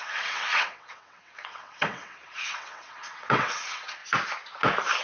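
Soft rustling of a thin protective wrapping sheet being handled on a laptop, with four soft knocks as it is handled, the loudest about three seconds in.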